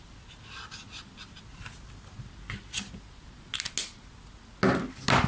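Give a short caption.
Brush-tip watercolour marker (Ecoline brush pen) drawn across rough torchon cellulose watercolour paper in soft, short scratchy strokes.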